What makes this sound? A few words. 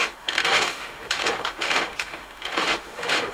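anchor chain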